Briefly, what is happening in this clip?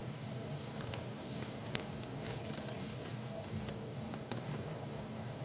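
Crushed garlic sizzling steadily in a little oil in a nonstick frying pan, stirred with a spatula; it is being softened, not browned.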